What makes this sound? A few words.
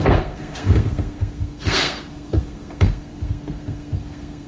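can lid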